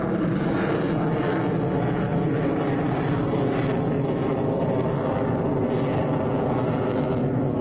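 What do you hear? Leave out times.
Twin Pratt & Whitney F119 turbofans of an F-22 Raptor in flight.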